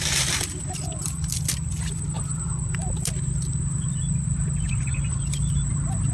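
Sticks being handled and laid across a small water-filled hole in sandy soil, with rustling and a few short sharp clicks, the loudest about three seconds in. A steady low rumble and a thin high-pitched tone run underneath.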